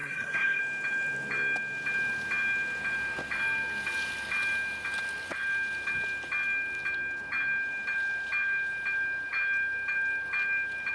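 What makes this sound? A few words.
crossing bell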